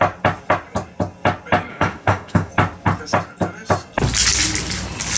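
Pestle working in a small glass cup, grinding in quick, even strokes of about four a second. The strokes stop abruptly about three and a half seconds in, giving way to a steady hiss.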